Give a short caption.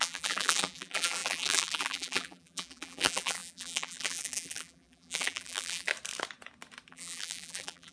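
Kidrobot foil blind-box bag crinkling as it is torn open and handled, in dense crackling bursts. Near the three-quarter mark it stops, and only a few faint clicks follow.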